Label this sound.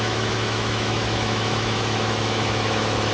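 tractor engine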